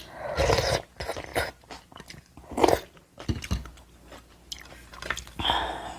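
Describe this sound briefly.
A person chewing crunchy food close to the microphone, most likely aged-cucumber (nogak) bibimbap: dense, rapid crisp crunching with a handful of louder bites spread through.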